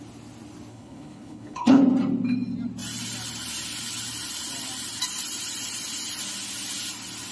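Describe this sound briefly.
Laser tube-cutting machine bevel-cutting a square steel tube.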